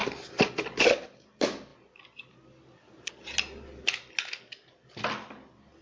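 Handling noise from small plastic parts and packaging on a desk: a string of irregular sharp clicks and taps, with a short stretch of rustling about five seconds in.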